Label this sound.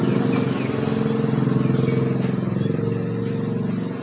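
vehicle engine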